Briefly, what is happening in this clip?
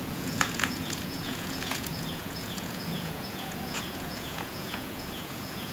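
Fingers rolling a thin roti sai mai crepe around cotton-candy strands on a plate.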